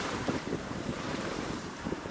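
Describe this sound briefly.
Bow wave and wake rushing and splashing along the hull of a Nicholson 35 sailing yacht moving fast under sail, with wind buffeting the microphone.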